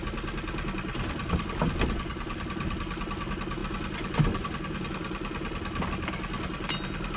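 A small fishing boat's engine running steadily at idle, with a few sharp knocks from gear being handled against the boat.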